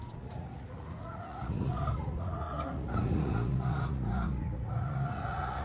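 Indian peafowl giving a series of short, repeated clucking calls, about two to three a second, starting about one and a half seconds in.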